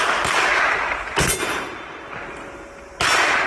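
Four sharp gunshots, each trailing off in echo: two close together right at the start, the loudest about one and a half seconds in, and a fourth a little past three seconds. Among them is the report of a blackpowder percussion pistol.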